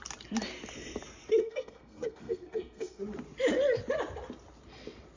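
A black Labrador puppy licking a spatula, with a quick run of short wet smacking licks. A person laughs softly through the middle.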